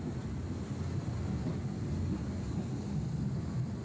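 KA Sri Lelawangsa local passenger train running, heard from inside the carriage as a loud, steady, low running noise.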